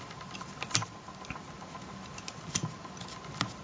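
Irregular small clicks and taps from hands handling a leather camera hand strap and its buckle on the camera body, as the excess strap is threaded through its keeper.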